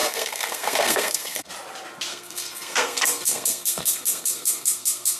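Knocks and rustling, then from about halfway a gas range's spark igniter clicking rapidly and evenly, about six clicks a second, as a burner lights: a check that gas is flowing again after the supply was shut off.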